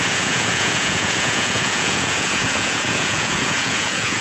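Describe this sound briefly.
5 kg electric demolition breaker (0810 type) running free with its motor on, hammering rapidly and steadily, after its carbon brushes were replaced.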